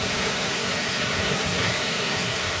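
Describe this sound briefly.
Electric fan running: a steady whir with a low hum.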